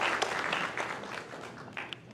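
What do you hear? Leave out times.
Audience applauding.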